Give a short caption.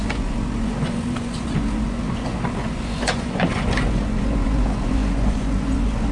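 A JCB 3DX backhoe loader's diesel engine running steadily under load as the backhoe bucket digs into landslide rock and mud, with a few sharp knocks of rock against the bucket.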